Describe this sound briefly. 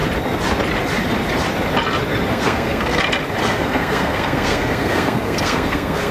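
Narrow-gauge steam train rolling slowly over jointed track.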